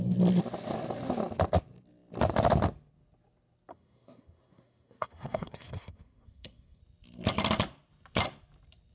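Power drill driving a black drywall screw through a wooden keel board into a wooden base. The first run lasts about two seconds, with a steady motor hum, and several short bursts follow as the screw is driven home.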